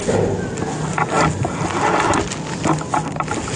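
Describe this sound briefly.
Clicks and knocks of a Reximex Throne Gen2 PCP air rifle's action being worked by hand to load a pellet with the single-shot tray: about a dozen sharp, uneven clicks.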